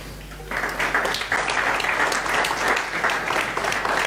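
Audience applauding at the end of a talk, many hands clapping together; the clapping starts just under half a second in and keeps going.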